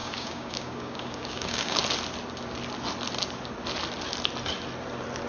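Plastic zip-top bag of ice crinkling and a cloth towel rustling as the bag is wrapped by hand, in irregular handling noises with a busier flurry about one and a half seconds in.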